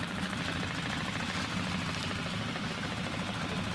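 ATV engine idling steadily, a low even throb, kept running while the quad sits in deep water with its CVT belt housing flooded.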